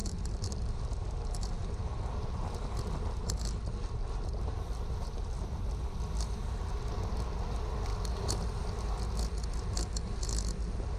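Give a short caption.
Wind rushing over a GoPro microphone on a bicycle moving at criterium race speed: a loud, steady low rumble, with scattered light clicks and ticks throughout.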